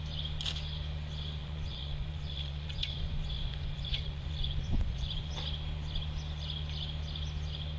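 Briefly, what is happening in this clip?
Insects chirping in a steady, rapid, even pulse over a low steady hum.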